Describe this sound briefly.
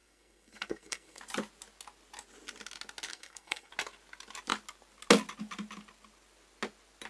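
Irregular clicks and taps from hands handling crocodile clips and thick copper-ended cables on a tabletop.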